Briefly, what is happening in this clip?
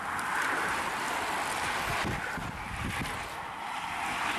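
A pack of road-racing bicycles riding close past: a steady whir of tyres and drivetrains on the lane, with uneven rumbling swells.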